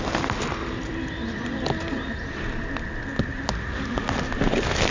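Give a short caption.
Footsteps and rustling in forest-floor plants.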